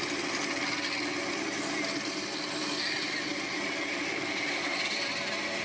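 Wood lathe running while a long-handled turning tool cuts a spinning square wood blank down to a round cylinder, throwing off shavings. The sound is a steady machine noise with the rough cutting of the tool on the wood.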